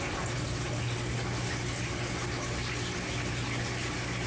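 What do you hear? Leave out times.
Aquarium water running and splashing steadily, with a steady low pump hum underneath.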